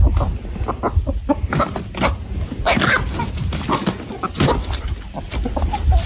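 Backyard chickens clucking: short, scattered calls now and then.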